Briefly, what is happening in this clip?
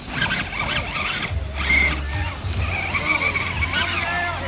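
Electric motor of a radio-controlled rock crawler whining up and down in pitch with the throttle as it climbs, its tyres scrabbling through dry grass and pine needles.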